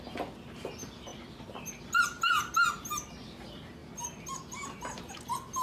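Sheepadoodle puppies yipping and whining: three sharp, high-pitched yips about two seconds in, then a string of shorter, softer whines, with faint clicks and scratches of paws on the pen's wooden board.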